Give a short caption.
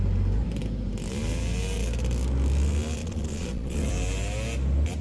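Diesel dump truck engine revving hard under heavy load, its pitch rising and falling again and again as the truck, stuck in deep mud, strains to pull out.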